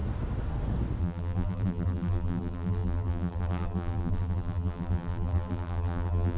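Steady rumble of wind over the microphone, together with the road and tyre noise of a car driving at city speed.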